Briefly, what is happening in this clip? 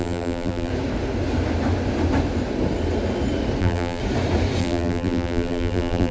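Konstal 105Na tram running along the track, heard from inside the passenger car: a steady low rumble of wheels and running gear, with a few sharp knocks as the wheels pass rail joints.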